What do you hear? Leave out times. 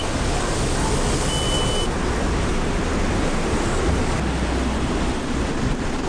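Squall wind blowing hard across the boat and microphone, which the crew put at over 50 knots, over choppy whitecapped water.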